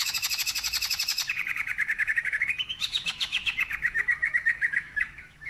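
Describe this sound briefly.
Caged male cucak ijo (green leafbird) singing loud, rough-voiced 'tembakan'.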